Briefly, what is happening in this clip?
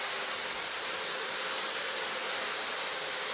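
Electric model train running on its track, a steady rolling rumble and whir.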